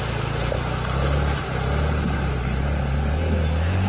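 Suzuki Van Van 125 single-cylinder four-stroke engine running steadily at low revs in first gear as the small trail bike works through deep mud and puddles.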